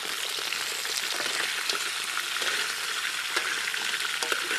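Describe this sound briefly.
Chopped garlic sizzling in hot oil in a large metal wok, with a metal spatula clicking and scraping against the pan.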